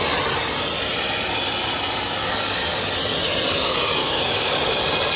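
Steam and hot water hissing out of an electric steam boiler's open bottom blowdown valve in a steady, strong jet. This is the boiler's blowdown, flushing out rust and scale left by hard water.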